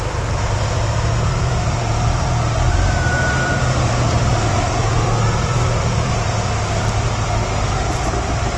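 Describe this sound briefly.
Jeep Cherokee XJ engine running steadily at a slow off-road crawl, a low drone throughout.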